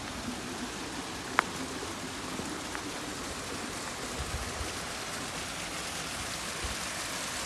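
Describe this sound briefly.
Small mountain stream babbling and splashing over rocks in a little cascade.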